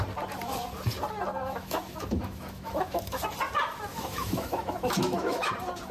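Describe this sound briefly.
Several chickens clucking and calling at once around the feed, opening with a short falling call.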